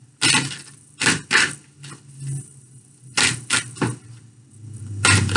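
A tarot deck being shuffled by hand: about eight short, crisp card flicks and slaps with pauses between them.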